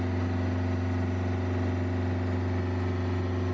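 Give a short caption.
A sailboat's inboard engine running steadily under way, a constant low drone with an even hiss above it.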